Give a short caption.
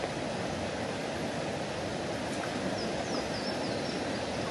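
Steady rush of flowing river water, an even wash of sound without pauses.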